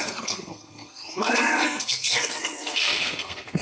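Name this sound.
dog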